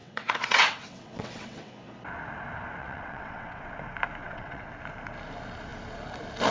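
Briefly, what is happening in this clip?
A semi-automatic pistol being handled.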